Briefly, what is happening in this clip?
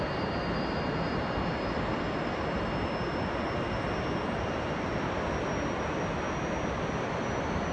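Jet engine noise.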